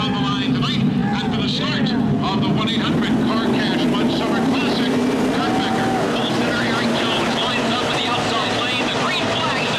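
A field of NASCAR Camping World Truck Series trucks racing in a pack on a dirt oval, their V8 engines running together in one loud, continuous sound, with many engine notes overlapping and sliding up and down in pitch as the trucks pass.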